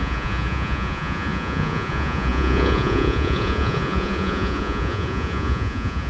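Motorcycle running on the move in traffic, a steady low rumble with road noise, swelling briefly about two and a half seconds in.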